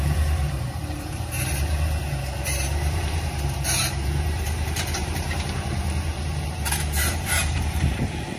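Pickup truck engine running with a low, steady rumble as it slowly tows a travel trailer, with a few short clicks and rattles; the rumble fades near the end.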